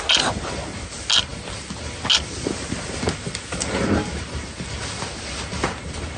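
Three sharp taps about a second apart, then a softer, duller knock about three and a half seconds in.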